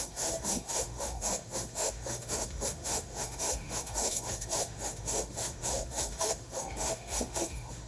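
Small folding hand saw cutting through a branch in quick, even back-and-forth strokes, its teeth rasping through the wood. The strokes stop about a second before the end.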